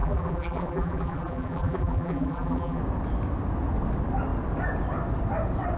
woodpecker begins his work
the city, the country & me: february 8, 2012